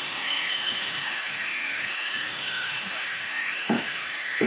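Small electric coaxial-rotor SKY WOLF RC helicopter hovering, its motors and rotors giving a high whine that rises and falls in pitch with the throttle. Two short knocks come near the end.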